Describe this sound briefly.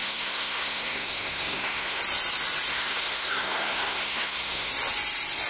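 Pressure washer jet hissing steadily as it blasts water onto a truck's wheel and tyre, with spray spattering off the rim.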